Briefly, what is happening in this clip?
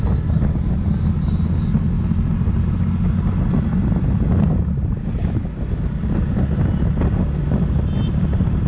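Motorcycle engine running steadily at road speed, with wind buffeting the microphone.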